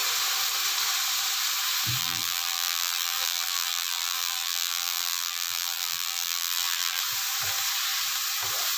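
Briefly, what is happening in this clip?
Cassava and papaya leaves sizzling in a hot wok as a little water is poured in, with a wooden spatula scraping and tapping against the pan as they are stirred.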